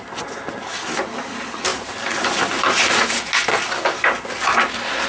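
Sheets of typed paper rustling as they are handled and leafed through, with irregular soft crinkles and flicks.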